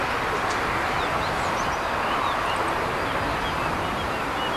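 Steady jet noise of an approaching Airbus A380 airliner on final approach, gear down, with small birds chirping in short high calls throughout.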